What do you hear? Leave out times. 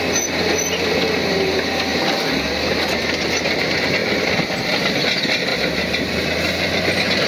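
Komatsu crawler bulldozer working: a steady diesel engine note under the squeal and clank of its steel tracks.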